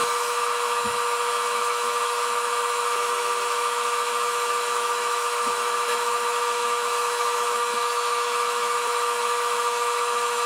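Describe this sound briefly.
Wood lathe running with a steady motor whine while a hand-held turning tool cuts a spinning blue-epoxy-and-cedar pen blank, a continuous hissing cut under the hum.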